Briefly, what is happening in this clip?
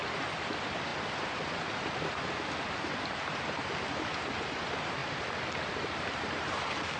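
Water running along an open split guadua-bamboo channel: a steady rushing trickle, with a few faint drip-like ticks.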